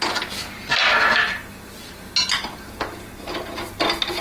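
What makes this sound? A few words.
screws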